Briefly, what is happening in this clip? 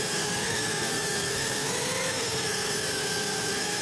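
GEPRC Cine Pro 4K FPV quadcopter's motors and propellers whining steadily as it hovers, heard from its own onboard camera.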